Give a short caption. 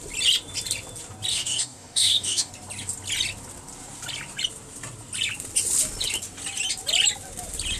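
Chickens chirping.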